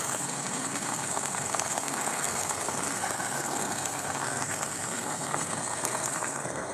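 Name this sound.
simmering gravy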